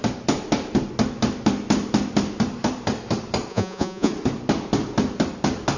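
Rapid, evenly spaced metal taps on a Maruti Suzuki Ciaz's sheet-steel door panel, about four to five a second, as a dent is knocked out by hand.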